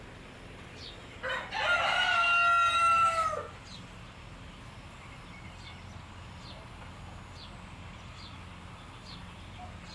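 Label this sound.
rooster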